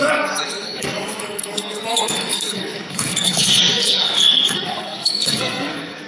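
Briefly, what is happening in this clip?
Basketball game sounds echoing in a large gym: a basketball bouncing on the hardwood floor, short high sneaker squeaks, and indistinct shouts from the players.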